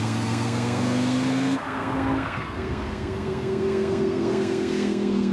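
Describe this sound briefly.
Audi R8's 5.2-litre FSI V10 with an Akrapovic slip-on exhaust starting with a sharp flare of revs that falls back.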